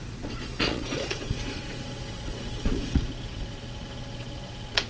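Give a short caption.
Sharp VCR's tape-loading mechanism running with the lid off.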